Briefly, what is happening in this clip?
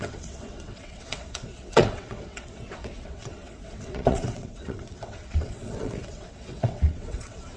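A wooden spatula beating and stirring stiff dhido dough in a cooking pot.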